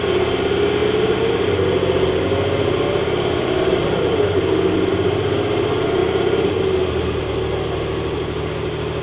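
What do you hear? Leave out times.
Transit bus's Cummins ISL diesel engine idling steadily.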